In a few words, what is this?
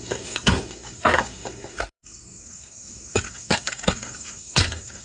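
knocks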